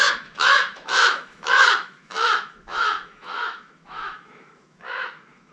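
A crow-family bird cawing: nine caws about two a second, fading toward the end, with one last caw after a short pause.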